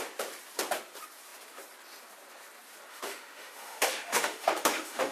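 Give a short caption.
Kicks and punches smacking into padded kick shields.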